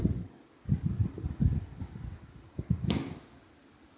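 Handling noise from a phone held and moved in the hand: low thumps and rubbing, with one sharp click about three seconds in.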